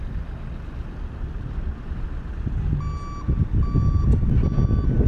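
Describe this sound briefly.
Heavy diesel engine rumbling throughout.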